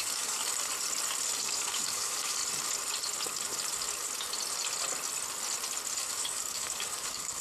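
Flour-dusted pieces of carp shallow-frying in oil in a frying pan on a portable gas cooker: a faint, steady sizzle dotted with small crackles.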